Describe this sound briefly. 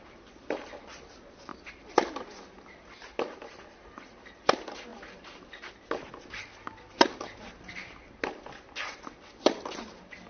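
Tennis rally on a clay court.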